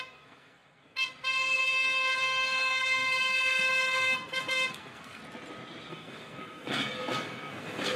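Diesel works locomotive MER No. 34 'Maria' sounding its single-note horn: a blast that cuts off just after the start, a short toot about half a second in, then a long blast of about three seconds ending in a couple of quick toots. From about six and a half seconds in, the locomotive passes close, its engine running and wheels clattering over the rail joints.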